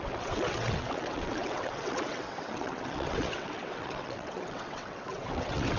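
Kenai River water rushing steadily, with a few low thumps.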